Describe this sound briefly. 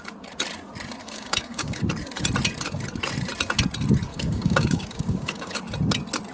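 Bicycle being ridden over a brick-paved path, its parts rattling in frequent sharp clicks over the joints.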